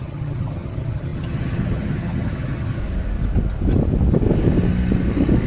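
Street background noise: a low rumble of traffic and wind buffeting a phone's microphone, growing louder about three and a half seconds in.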